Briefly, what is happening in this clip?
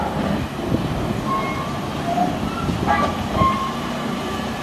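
Enshu Railway ED28, a 1925-built electric locomotive, rolling slowly along the station track with a low wheel-and-rail rumble.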